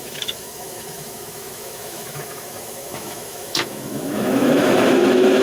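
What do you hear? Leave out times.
Light handling rustles and small clicks as the lure is fitted into its holder.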